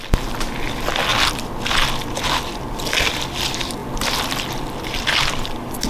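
Wooden spoon stirring shredded cabbage into okonomiyaki batter in a glass bowl: repeated wet, squelching strokes, with a click or two of the spoon against the glass.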